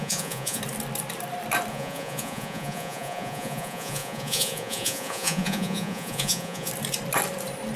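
Hands handling and rubbing a homemade cast concrete weight plate: faint scraping with scattered light clicks, two sharper ones about one and a half seconds in and about seven and a half seconds in.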